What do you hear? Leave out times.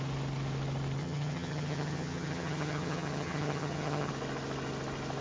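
Steady drone of a helicopter's engine and rotor, heard from on board.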